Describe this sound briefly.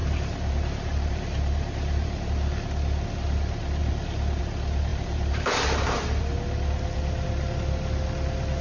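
Mini excavator's diesel engine idling with a steady low chugging.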